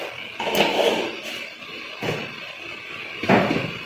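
A few soft, scattered thumps and knocks of kitchen things being handled.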